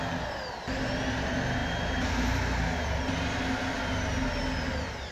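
Electric drill running as it bores holes into a laminated cabinet panel. The motor whine glides up and down in pitch, breaks off briefly about half a second in, and winds down with falling pitch near the end.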